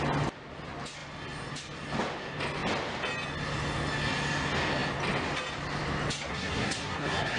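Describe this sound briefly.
Sawmill lumber-handling chain conveyors running: a steady machine hum under frequent clattering and knocking of boards and chains.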